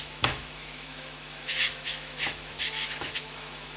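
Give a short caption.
Fingers tapping and brushing on smartphone touchscreens and handling the phones.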